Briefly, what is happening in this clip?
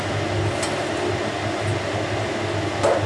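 Steady low background hum.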